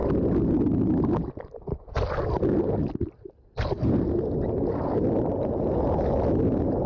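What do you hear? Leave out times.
Loud rushing and gurgling of sea water around a moving boat.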